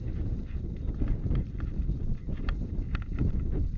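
Wind buffeting the action camera's microphone as a loud, uneven rumble, with scattered sharp clicks and rattles from a paragliding harness's buckles and straps being fastened.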